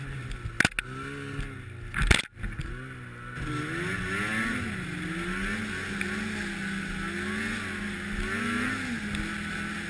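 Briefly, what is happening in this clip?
Arctic Cat snowmobile engine running under way, its pitch rising and falling again and again with the throttle, over a steady hiss.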